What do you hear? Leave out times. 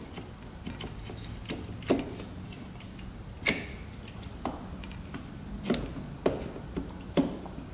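Metal engine parts and tools being handled: many light clinks and taps.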